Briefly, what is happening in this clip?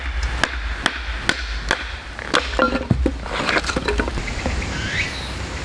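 A knife being batoned through a stick of firewood.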